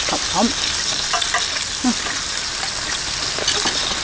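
Sliced beef sizzling steadily on a metal grill pan over a portable gas burner, with a few light clicks of utensils against the pan.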